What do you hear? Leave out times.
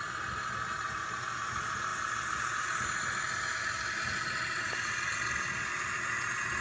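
Tractor engine running steadily, growing slightly louder.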